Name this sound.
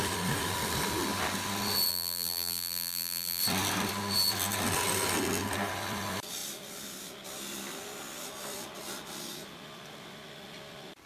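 power tools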